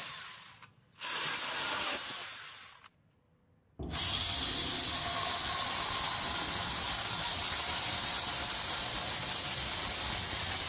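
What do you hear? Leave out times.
Cordless angle grinder fitted with a chainsaw-bar attachment, running in bursts as it saws through branch wood. Two short bursts.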